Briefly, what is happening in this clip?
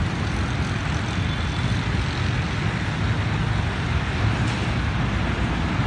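GEU-40 diesel-electric locomotive hauling a passenger train on approach: a steady low rumble of its engine, with no horn.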